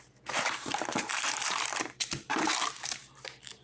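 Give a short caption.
Foil hockey card packs and their cardboard hobby box being torn open by hand, in several bursts of ripping and crinkling.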